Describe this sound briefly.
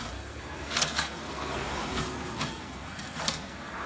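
Mini excavator's engine running steadily as it works.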